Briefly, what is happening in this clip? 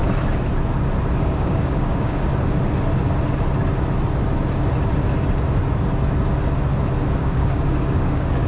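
Peterbilt 579 semi truck's diesel engine and road noise heard inside the cab while cruising on the highway: a steady low drone, with a few faint clicks.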